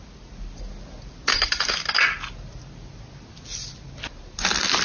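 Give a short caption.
Glittery homemade slime in a plastic tub being handled: a few scattered taps and rustles as toppings go on.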